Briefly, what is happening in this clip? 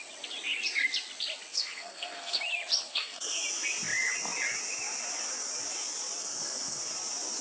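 Small birds chirping.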